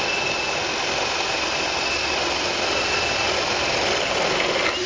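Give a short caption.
JCB brushless cordless drill driver boring a 3/4-inch spade bit into a 2x4: a steady high motor whine over the chatter of the bit cutting wood.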